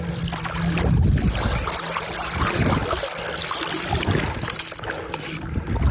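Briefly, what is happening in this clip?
Fly reel clicking as line is wound in while a large trout is played toward the net.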